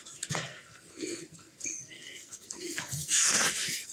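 Goats moving about in straw bedding: faint rustles and small clicks, with a short breathy rush a little past three seconds in, the loudest moment.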